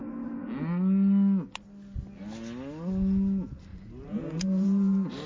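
Several cows mooing over one another, long drawn-out moos following each other almost without a break. They are hungry cattle calling as they come in to be fed.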